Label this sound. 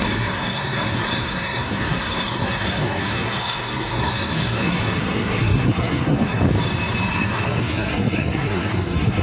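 freight train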